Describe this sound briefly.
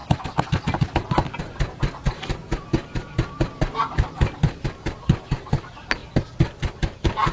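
Pestle pounding spices in a heavy stone mortar.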